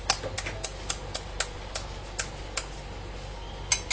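Raw egg's shell being tapped repeatedly with metal cutlery to crack it: a string of light, sharp clicks about three a second, with a quick cluster of taps near the end.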